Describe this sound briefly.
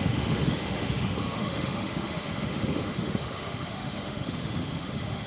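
Kubota tractor's diesel engine working steadily as it tills a flooded rice paddy.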